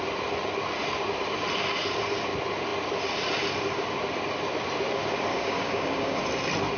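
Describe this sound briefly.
Wood lathe running with a steady hum while a hand chisel scrapes and cuts a spinning wooden spindle, with a few louder cutting passes.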